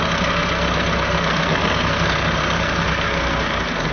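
Massey Ferguson 375 tractor's four-cylinder diesel engine running at a steady speed.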